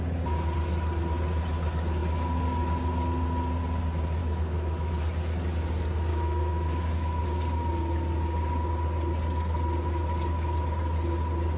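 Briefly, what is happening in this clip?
Engine of a work vehicle driving slowly over muddy ground.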